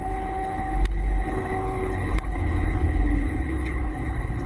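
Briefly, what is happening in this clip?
C5 Corvette Z06's LS6 V8 heard from inside the cabin under hard track driving, its pitch rising and falling several times as the driver accelerates, shifts and brakes. A steady high whine from the transmission and differential coolers runs underneath.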